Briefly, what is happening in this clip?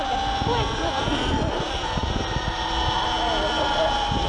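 Heavy wind buffeting on the microphone of a moving electric dirt bike, a low, unsteady rumble that continues throughout. Faint voice-like sounds run underneath.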